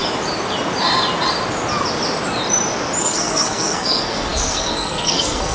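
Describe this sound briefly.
Small songbirds twittering and calling, with short rapid trills scattered throughout, over a steady background hiss.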